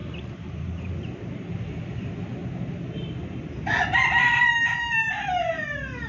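A rooster crows once, about three and a half seconds in: one long call that falls in pitch at the end.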